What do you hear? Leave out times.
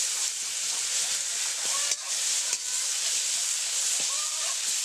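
Curry ingredients sizzling in a hot iron wok while a metal spatula stirs and scrapes them, with many sharp clicks and scrapes of metal on the pan.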